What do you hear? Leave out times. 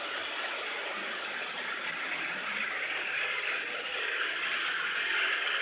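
Police-escorted convoy of cars and vans passing on a road: a steady wash of engine and tyre noise.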